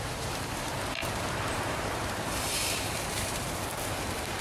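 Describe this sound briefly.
Steak and vegetables sizzling on a wire grill over campfire embers: a steady hiss with a few sharp crackles and pops.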